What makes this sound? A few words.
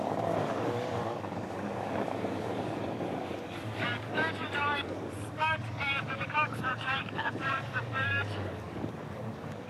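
motorcycle engine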